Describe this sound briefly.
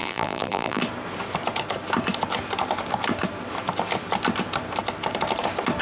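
Steady typing on a Leopold FC980M mechanical keyboard with Cherry MX Silent Red switches, whose dampened switches give muted keystrokes.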